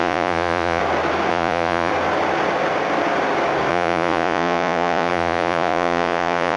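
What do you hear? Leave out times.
Suction boat's engine machinery running steadily and loudly: a dense, continuous mechanical noise with a low hum that wavers slightly.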